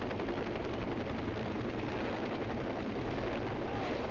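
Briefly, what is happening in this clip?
A firefighting helicopter passes low overhead, its rotor blades chopping in a rapid, even beat.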